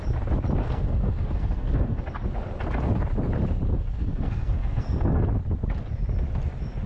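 Wind buffeting the microphone as a mountain bike descends fast over a rocky dirt trail, with a continuous low rumble and constant clatter of the tyres and bike over stones and roots.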